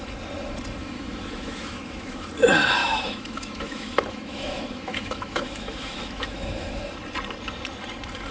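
Steady wind rumble on the microphone, with a short falling vocal sound about two and a half seconds in. Several sharp light clicks follow from pieces of scrap metal, old fence pieces, clinking on a neodymium fishing magnet as it is handled.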